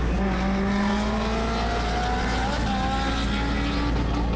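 Car engine pulling in gear from inside the cabin, over a steady low road rumble: its pitch climbs slowly, drops suddenly at a gear change about two and a half seconds in, then climbs again.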